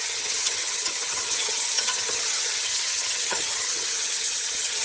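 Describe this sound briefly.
Pieces of seasoned cow foot dropped into hot oil in a metal pot: a loud sizzle at once, settling into a steady frying hiss, with a few knocks of a stirring utensil against the pot.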